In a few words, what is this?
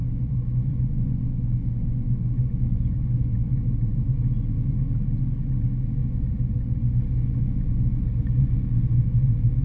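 outboard motor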